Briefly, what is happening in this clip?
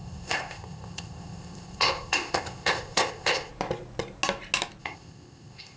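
Sharp clicks and light knocks of kitchen bowls and utensils while egg yolk batter is poured from a bowl onto whipped meringue in a glass bowl.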